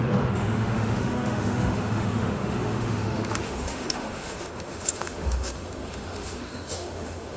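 Hydraulic elevator in motion, heard inside the car as a steady low hum that fades about halfway through as the ride ends. Then a few clicks and knocks and a low thump follow, as the doors open.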